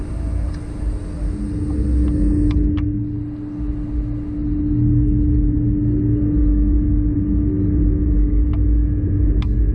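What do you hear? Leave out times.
Steady mechanical hum from a slingshot ride's machinery as the two-seat capsule is drawn down into launch position, over a low rumble.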